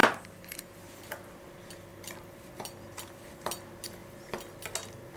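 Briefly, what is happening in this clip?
Silicone spatula stirring a thick curd-and-semolina batter in a glass bowl, with irregular soft clicks and scrapes against the glass.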